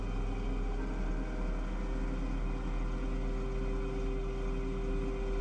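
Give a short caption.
Combine harvester running steadily while cutting and threshing wheat: a constant low engine drone with a steady mechanical whine over it.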